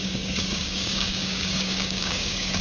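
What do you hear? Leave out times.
Meat sizzling as it fries on the grill, hot enough that it is starting to burn, with a steady low hum underneath.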